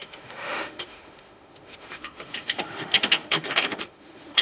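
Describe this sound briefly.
Irregular light metallic clicks and clinks: hands handling a new steel exhaust pipe and its bolted flange, with bolts knocking against the metal.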